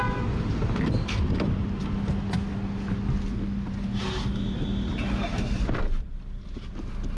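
Car door being handled as someone gets into the car: several sharp clicks, then the door shut with a solid thud about five and a half seconds in, after which the street noise outside drops away. A steady low hum runs underneath.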